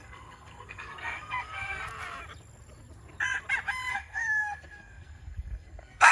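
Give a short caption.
Several gamefowl roosters crowing in turn, with clucking between the crows.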